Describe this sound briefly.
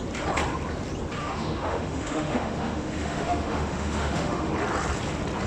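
Outdoor swimming-pool water sounds: rippling water lapping at the pool edge close by, with a swimmer's splashing further off, as a steady low wash dotted with small splashes.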